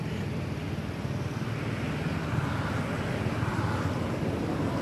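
Steady low rumble with no clear events, swelling slightly in the middle.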